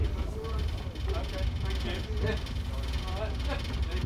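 Ailsa double-decker bus's front-mounted Volvo diesel engine running with a steady low rumble, heard from inside the lower deck.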